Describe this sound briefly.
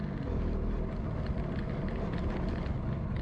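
Motorcycle engine running under way.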